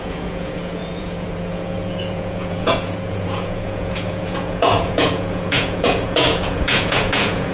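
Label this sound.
spoon and bowl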